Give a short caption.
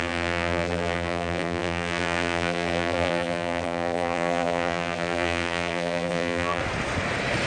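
Choppy river water lapping and wind buffeting the microphone, with a boat's engine running steadily underneath.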